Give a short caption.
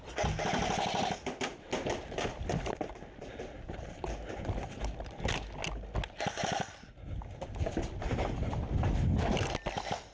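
Airsoft guns firing in rapid bursts of sharp clicks and rattles, with scuffing and rustling of gear between the bursts.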